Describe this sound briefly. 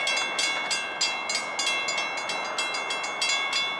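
Railroad grade-crossing warning bell ringing in a rapid, even string of strikes, warning of an approaching train while the gate arms come down.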